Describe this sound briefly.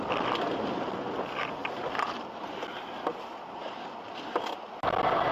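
Crashed car sliding and tumbling off the road.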